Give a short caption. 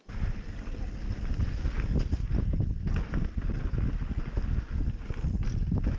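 Mountain bike ridden fast down a rough dirt trail: wind buffeting the camera microphone over the rumble and rattle of the tyres and bike on rocks and roots.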